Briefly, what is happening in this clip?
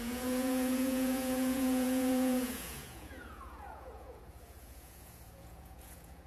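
Small electric ducted fan running at a steady low hum.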